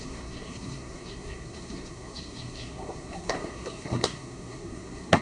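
Light plastic clicks and knocks from a plastic toy cup's lid and straw being handled, with a sharp click near the end after which the sound briefly drops out. Faint bird chirps are heard in the background.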